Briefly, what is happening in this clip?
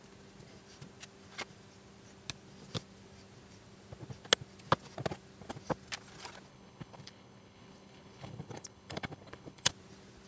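Scattered light clicks and clinks of small metal parts being picked from a parts tray and handled on a workbench, over a faint steady hum.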